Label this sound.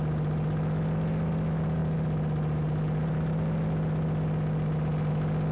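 engine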